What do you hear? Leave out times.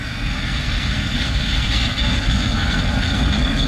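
On-board sound of a motorcycle ride: engine running, with wind rushing over the microphone.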